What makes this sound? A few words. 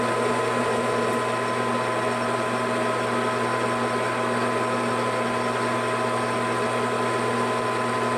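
metal lathe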